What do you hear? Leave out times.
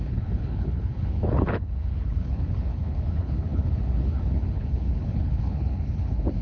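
Freight train of boxcars rolling past at close range: a steady low rumble of steel wheels on rail, broken by scattered clicks and clanks.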